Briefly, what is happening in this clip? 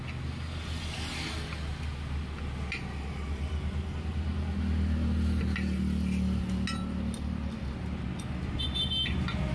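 Scattered metal clinks and taps as a small bearing puller is handled and turned on a ceiling fan's aluminium end shield, over a steady low hum.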